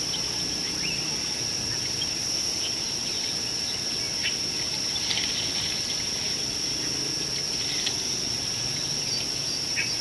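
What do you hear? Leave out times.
Bush ambience.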